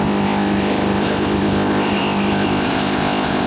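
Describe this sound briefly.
Volvo EC210B excavator's six-cylinder diesel engine running steadily under working load while the machine digs, with a steady low hum from the machinery.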